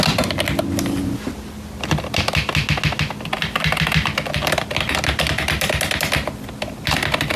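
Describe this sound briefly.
Amiga 2000 computer keyboard being typed on, fast runs of key clicks and clacks broken by short pauses.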